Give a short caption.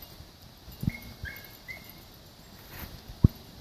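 Beagles baying as they run a rabbit's scent track.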